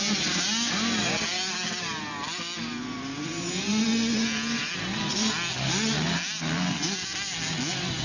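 Dirt bike engines out on a motocross track, several at once, revving up and down in pitch as riders accelerate and shift through the gears.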